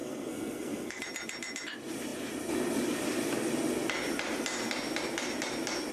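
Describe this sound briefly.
Blacksmith's hammer striking a red-hot axe head on an anvil.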